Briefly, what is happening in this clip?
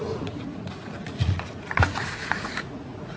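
A sheet of A4 paper handled and creased by hand as it is folded into a paper airplane.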